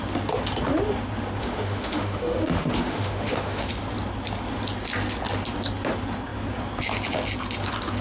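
Small plastic toy cups and bowls from a Tupperware Mini set clicking and knocking lightly on a table as they are handled, with one louder knock about two and a half seconds in. A low steady hum runs underneath.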